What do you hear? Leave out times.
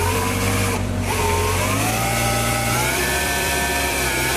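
Cat forklift's engine running with a hydraulic whine as the roll clamp is rotated by its hydraulic rotator motor, being test-run after a seal change.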